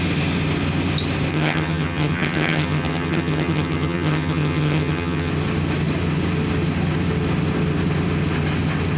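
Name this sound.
excavator engine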